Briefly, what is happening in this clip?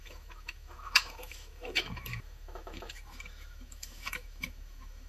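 Scattered light clicks and taps of an 18650 battery charger's plastic housing and circuit board being handled and pressed together during reassembly.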